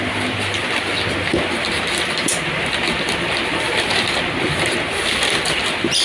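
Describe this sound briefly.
Rustling and crinkling of a plastic bag and a cardboard box being handled and unwrapped, with a few soft knocks.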